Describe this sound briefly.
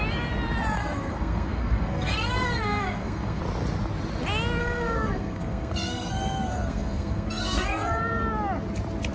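Stray tabby kittens meowing for food again and again: about a dozen short rising-and-falling meows.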